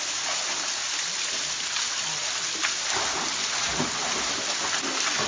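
Steady rush of a small waterfall and stream running into a pool, with a dog splashing as it runs through the shallow water, the splashing picking up in the second half.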